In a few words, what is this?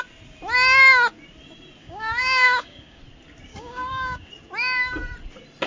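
kitten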